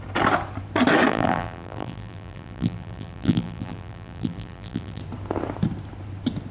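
Clear plastic blister tray crackling in two short bursts as a diecast toy car is pulled out of it, the second the louder, followed by a few light clicks and taps as small diecast cars are set down on a wooden shelf.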